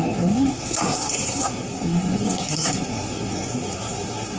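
Water splashing and dripping in a sink as a tortoise is rinsed and scrubbed, with two sharper splashes about a second and about three seconds in.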